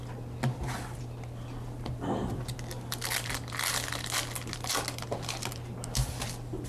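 Hockey-card pack wrapper being torn open and crinkled by hand: a cluster of sharp crackles in the middle, loudest about four and a half seconds in.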